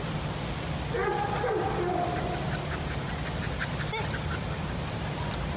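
A young flat-coated retriever whining: one drawn-out, wavering whine that falls in pitch, starting about a second in.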